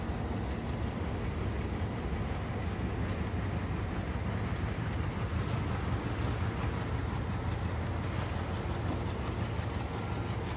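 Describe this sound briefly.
Several Delaware-Lackawanna diesel locomotives running light as they roll slowly past, their engines giving a steady low drone.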